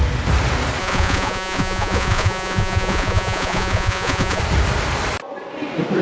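Steady rain, a dense hiss with a fluctuating low rumble underneath, that cuts off abruptly near the end, leaving a quiet room with a single click.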